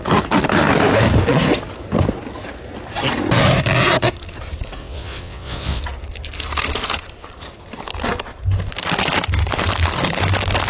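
Plastic packaging and bubble wrap crinkling and rustling as a meal kit is unpacked from a styrofoam box, with several sharper tearing bursts and a few clicks.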